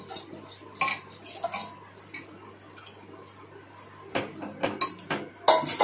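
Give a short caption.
Steel bowl clinking and scraping against the rim of a pressure cooker as soaked rice is tipped into the milk, with scattered small knocks.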